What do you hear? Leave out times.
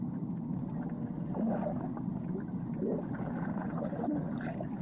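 Muffled underwater noise picked up by a submerged camera: a steady low rumble broken by a few louder gurgling bubble bursts.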